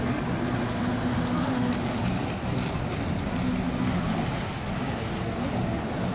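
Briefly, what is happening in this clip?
Several racing stand-up jet skis' engines droning steadily across the water, pitch wavering as they accelerate and turn through the buoy course.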